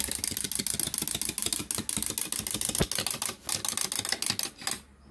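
Wind-up toy chick's clockwork mechanism clicking rapidly as it hops. The clicks slow and stop about five seconds in as the spring runs down.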